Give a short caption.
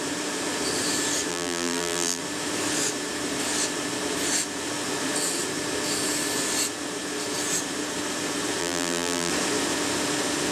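Electric sanding machine running with a steady hum as a wooden cup blank is pressed against it in repeated short passes, each pass giving a scratchy sanding rasp.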